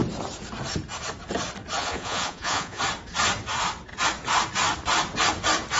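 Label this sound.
rubbing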